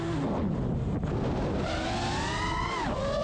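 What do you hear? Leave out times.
FPV quadcopter's brushless motors whining as the throttle is worked.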